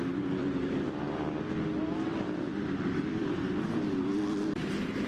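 Racing engines running loudly, their pitch wavering up and down as the throttle is worked, with a brief dip in the noise near the end.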